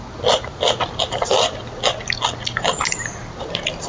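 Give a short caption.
Close-miked eating sounds of rice and fish curry eaten by hand: wet chewing, smacking and crackling mouth clicks, with crunchy bites of raw onion slices.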